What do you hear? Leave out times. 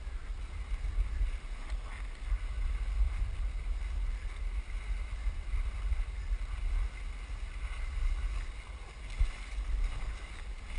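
Wind noise on the camera's microphone while skiing downhill, with skis hissing and scraping over groomed snow.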